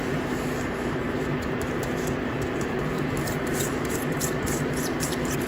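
Gloved hand rubbing salt into wasabi leaves in a stainless mesh strainer: soft, scratchy rustling and crackling of leaves against the mesh, thickest from about one and a half seconds in until shortly before the end, over a steady low hum.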